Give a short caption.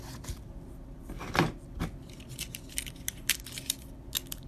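Clear adhesive tape being pulled off its roll, torn into strips and pressed onto corrugated cardboard: short crackling rips and light taps.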